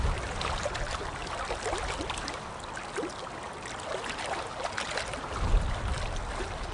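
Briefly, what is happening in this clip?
Irregular rustling, crackling and scraping of nylon tent fabric and poles as a small dome tent is unpacked and pitched.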